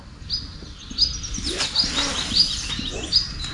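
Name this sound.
bird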